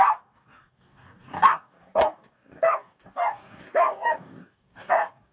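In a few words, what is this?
dog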